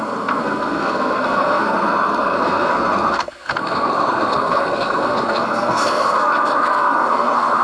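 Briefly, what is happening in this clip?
Model train running on the track, heard close up: a steady whir and rattle of motor and wheels on the rails.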